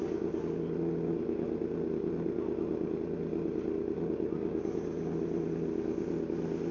day of champions ... silverstone ... pit lane walkabout ... rode lavaliers clipped to hat to ls 11 ...